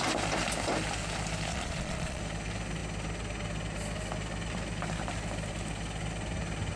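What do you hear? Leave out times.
Diesel engine of a Mitsubishi Colt Diesel dump truck idling steadily.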